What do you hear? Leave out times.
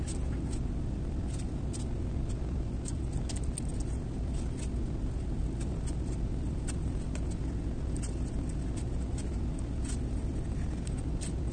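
Steady low background rumble with many faint, scattered high-pitched ticks over it.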